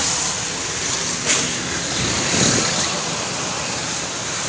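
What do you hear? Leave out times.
Steady rushing noise of wind on a phone microphone, with street traffic behind it.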